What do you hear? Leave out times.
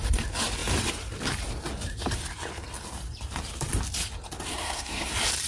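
Cucumber leaves and rosemary rustling and crackling as they are handled and brushed against the microphone, with a few sharper crackles.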